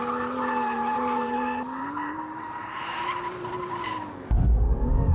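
BMW M2 drifting: its tyres squeal in a long, wavering howl over the engine note, which rises slowly. About four seconds in, a loud, deep engine rumble takes over.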